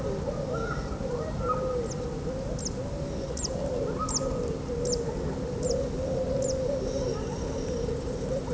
Soundscapes > Nature
la vilaine summer meadow pm5 - kids playing
Large Meadow in a sunny summer afternoon in a swarmy field, near the river "La vilaine". Faraway kids voice playing. Insects as flies and orthoptera, birds are (according to Merlin): wood pigeon, turkish turtle, goldfinch, zitting cisticola, ...), a small shepp's bell, and other discreet presences (frog, buzzard, deer...) Rich and lively ambiance.